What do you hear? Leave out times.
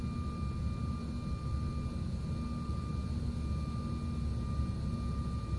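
Cabin noise of a Bombardier CRJ-900 airliner on approach, heard from a rear window seat.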